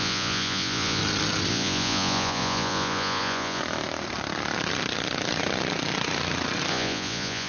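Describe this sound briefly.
Engines of several racing riding lawn mowers running hard as the pack laps the track, a continuous buzzing engine noise that swells and fades as the mowers come nearer and move away.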